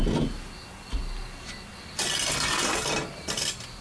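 A heavy thump with a low rumble, then rustling and light knocks as a person settles at a glass table and handles a plate and a stainless steel bowl.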